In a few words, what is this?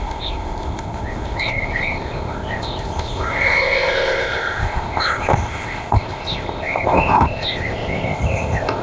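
horse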